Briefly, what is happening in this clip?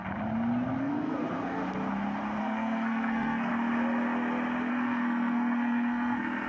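1995 Holden VS Commodore V6 doing a burnout.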